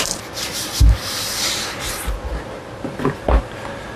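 Clear plastic wrap being pulled off a cardboard product box, with a faint crinkling rustle and a few light knocks as the box is handled.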